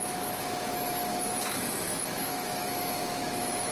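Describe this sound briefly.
City bus cabin noise while crawling in traffic.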